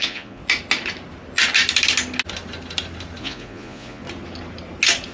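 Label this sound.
ratchet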